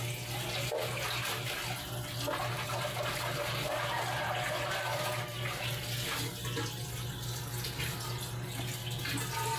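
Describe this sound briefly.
Water running and splashing with small irregular clicks.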